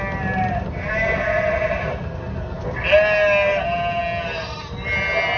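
Sheep bleating: about five drawn-out, wavering bleats one after another, each about a second long, the last cutting off abruptly near the end.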